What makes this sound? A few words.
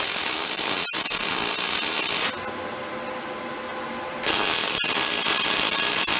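MIG welder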